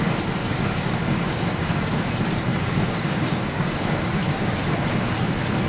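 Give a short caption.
Steam-driven line shaft, flat belts and a belt-driven lathe running together, a steady rhythmic clatter.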